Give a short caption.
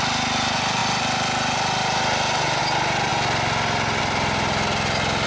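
Allis-Chalmers B-12 garden tractor's 12 hp Briggs & Stratton engine running steadily as the tractor is driven.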